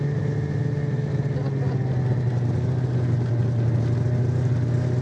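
Snowmobile engine running steadily, with a strong low hum whose pitch drifts only slightly.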